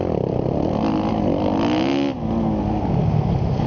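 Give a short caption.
Motocross bike engine revving up and down again and again as it is ridden hard around a dirt track, heard close up from a camera mounted on the bike, with a few sharp clicks.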